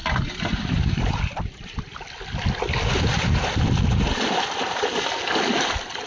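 Shallow muddy water splashing and sloshing as a person wades through it and pours and pushes an aluminium pot through the water, busiest in the second half.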